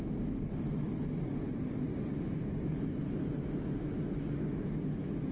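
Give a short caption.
Moscow Metro 81-765 "Moskva-2019" train running between stations, heard from inside the carriage: a steady, low running noise of wheels and traction drive that holds even throughout.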